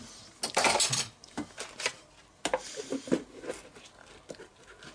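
Metal whisk and spoon clinking and knocking against a stainless steel mixing bowl, a quick run of ringing clinks about a second in, then scattered lighter taps. Near the end, softer handling as a plastic lid is pressed onto the bowl.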